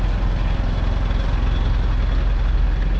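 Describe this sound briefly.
Wind buffeting the microphone in a steady low rumble, over a hiss of street and water noise.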